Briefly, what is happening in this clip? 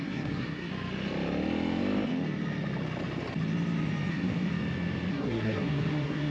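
Honda CRF300L's single-cylinder engine idling steadily.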